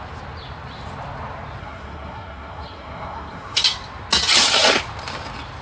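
A shovel scraping through mixed concrete in a wheelbarrow: a short scrape a little before four seconds in, then a longer, louder scrape half a second later, over a steady low background noise.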